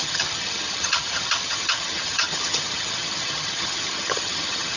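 Portable butane camping stove's piezo igniter clicking four times in quick succession, about half a second apart, as the knob is turned to light the burner. A steady low hiss runs underneath.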